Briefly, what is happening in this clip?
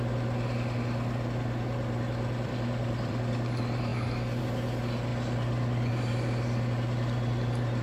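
Microwave oven running: a steady low hum.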